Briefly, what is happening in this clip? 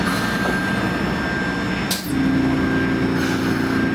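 Kawasaki K-Car light-rail trolley running on curved street track.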